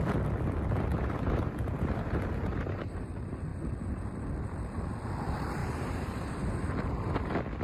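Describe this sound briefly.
Wind rushing over the microphone of a rider on a moving RKS Newlight 125 Pro scooter, a steady rush with road and traffic noise underneath.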